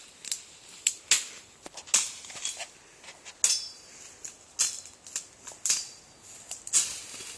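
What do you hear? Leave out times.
Machete strokes chopping through brush and saplings.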